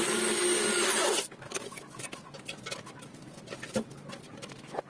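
Handheld power tool running hard with a high motor whine that climbs slightly and then drops as it stops about one and a half seconds in. Faint clicks and taps follow.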